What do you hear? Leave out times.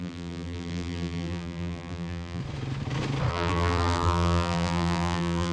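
Motorcycle engine running under way, with wind rushing over the microphone.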